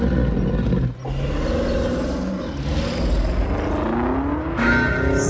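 Porsche Cayenne Turbo GT's twin-turbo V8 running under throttle, with a brief drop about a second in and its pitch climbing near the end as it revs up.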